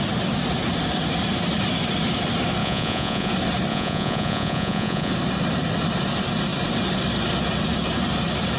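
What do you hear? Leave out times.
Sikorsky S-76C's twin Turbomeca Arriel 2S2 turboshaft engines running on the ground with the rotors turning: a loud, steady turbine and rotor noise that does not rise or fall.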